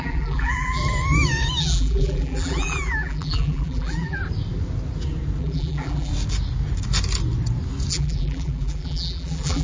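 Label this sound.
kitten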